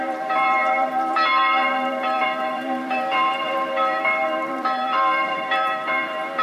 Faistenoy, Oy-Mittelberg, Deutschland - church bells and melt water in the village
TASCAM DR-100mkII with integrated Mics
Oy-Mittelberg, Germany, 21 October 2014